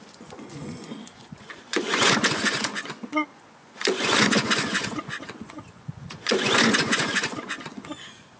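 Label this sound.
lawn mower engine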